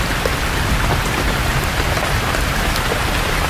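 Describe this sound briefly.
Heavy rain falling steadily on a canvas tent, with scattered individual drops tapping, and a low rumble of distant thunder underneath.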